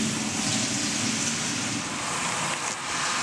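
Water pouring from a hose wand into a steel pail, a steady rushing hiss as the pail fills.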